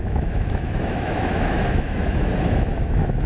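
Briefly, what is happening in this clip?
Wind rushing over the camera microphone during paraglider flight: a loud, steady noise, heaviest in the low end, swelling and easing slightly.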